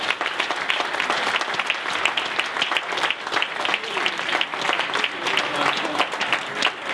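An audience applauding: a roomful of people clapping steadily.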